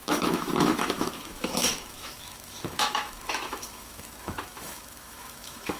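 Hands handling a large cardboard box: a cluster of knocks and scrapes on the cardboard in the first two seconds, then a few scattered taps.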